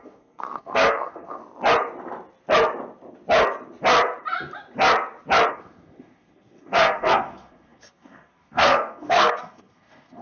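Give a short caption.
A dog barking in play.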